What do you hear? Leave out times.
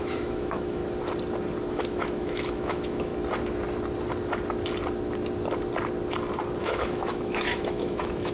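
A person chewing a mouthful of japchae, Korean glass noodles with vegetables, with many small wet mouth clicks and smacks. A steady low hum runs underneath.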